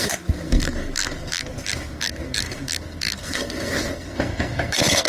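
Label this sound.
airsoft gun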